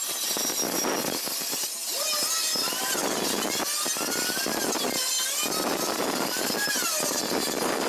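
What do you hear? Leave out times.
Power tools working timber.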